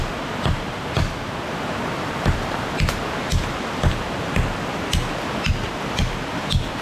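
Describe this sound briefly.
A blade chopping into a small tree trunk.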